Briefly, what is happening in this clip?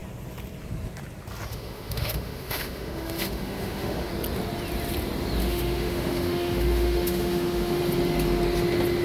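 Outdoor ambience while walking: wind rumbling on the microphone, scattered taps and clicks, and a few short descending chirps.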